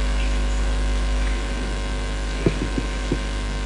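Steady electrical mains hum from the sound system, with three or four soft knocks close together about two-thirds of the way in as a hand takes hold of the microphone.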